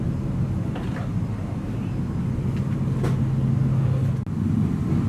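Steady low hum of an Airbus A330-200's cabin on the ground, with a few faint knocks. The hum's tone changes about two-thirds of the way through.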